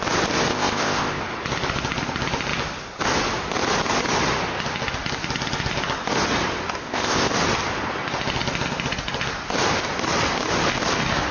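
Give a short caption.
A 100-shot, 1.2-inch fireworks cake firing shot after shot: a dense, continuous run of launch reports and bursts with crackling from its crackling chrysanthemum mine effects, easing briefly a few times before picking up again.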